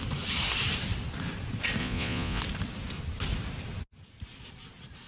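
Scratching the coating off a Triss scratch-off lottery ticket: uneven scraping and rubbing strokes with a few sharp clicks. The sound cuts out for a moment near the end.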